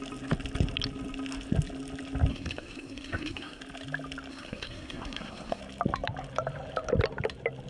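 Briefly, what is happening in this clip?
Underwater sound picked up by a diver's camera.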